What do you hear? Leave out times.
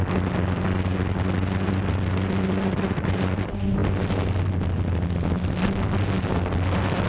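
DJI Phantom quadcopter's four electric motors and propellers droning steadily, heard close up from the GoPro mounted on the drone, the pitch shifting slightly now and then as it manoeuvres. Wind rushes over the microphone throughout.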